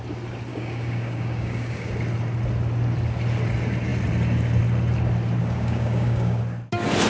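A steady, low engine hum held at one pitch, with some wind noise over it. It cuts off abruptly near the end, where a louder, busier sound begins.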